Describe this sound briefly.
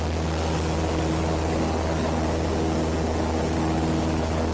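Cessna Skyhawk's piston engine and propeller running steadily at climb power just after take-off, heard inside the cabin as a loud, even drone with a deep hum.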